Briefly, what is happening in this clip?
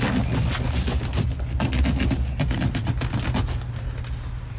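A blade cutting into an Aireloom mattress's cotton padding and fabric while the layers are rubbed and pulled apart.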